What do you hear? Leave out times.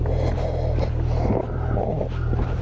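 Ski-Doo two-stroke E-TEC snowmobile engine running steadily at a low, even pitch while the sled creeps over packed snow, with a hiss from the track and snow.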